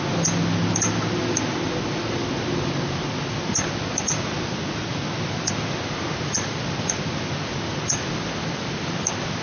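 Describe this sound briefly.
Computer mouse button clicking, about seventeen sharp, irregularly spaced clicks as stars are picked and dragged into place on screen.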